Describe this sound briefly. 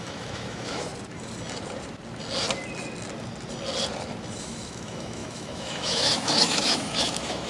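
Radio-controlled rock crawler's tyres and chassis scraping and knocking over wooden planks and dirt.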